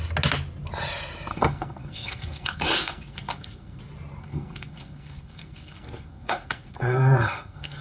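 Witch hazel splashed from a bottle into a cupped palm, then wet hands rubbed together and patted onto a freshly shaved face: a run of sharp wet smacks and short rustles. A brief voiced exclamation about seven seconds in.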